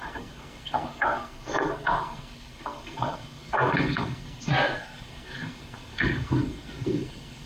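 Metal parts and hand tools knocking and clinking as they are handled: about a dozen short, separate knocks at irregular intervals, the loudest about five seconds and six seconds in.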